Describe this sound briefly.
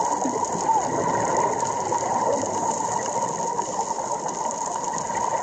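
Underwater ambience recorded through a dive camera's housing: a dense, steady crackle under a constant hum and hiss.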